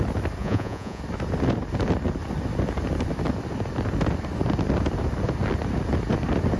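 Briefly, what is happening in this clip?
Steam-hauled passenger train, locomotive 3801, running at speed, heard from onboard: a steady, heavy rush of wind over the microphone with the low rumble of the carriage and frequent short clicks and rattles from the running gear on the track.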